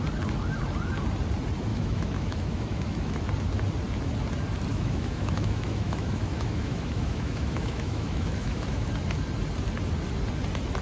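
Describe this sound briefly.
Rain falling, with scattered drops ticking sharply on an umbrella propped over the microphone, over a steady low rumble.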